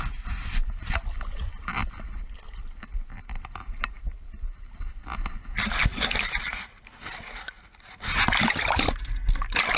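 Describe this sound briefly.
Water sloshing and gurgling close to the microphone, with a string of dull low knocks.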